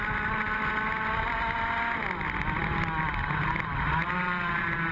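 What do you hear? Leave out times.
Iame X30 125cc two-stroke kart engine heard onboard at racing speed, its revs climbing steadily on the straights and falling sharply into the corners several times, with a rushing noise underneath.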